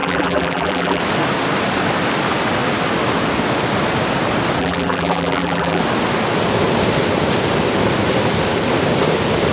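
Waterfall and the rocky cascade below it in full flow: a steady rush of falling and tumbling water. The river is running high.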